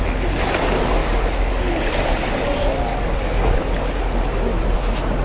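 Wind buffeting a GoPro Hero10 camera's microphone as a steady low rumble, over the hiss of ocean surf.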